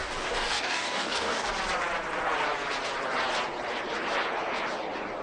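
Subsonex JSX-2 mini-jet's small turbojet engine running during an aerobatic pass: a loud, steady rushing jet roar with a swirling sweep that falls in pitch as the aircraft moves across the sky.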